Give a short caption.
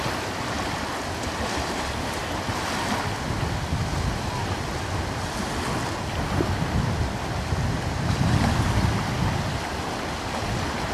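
Ocean surf.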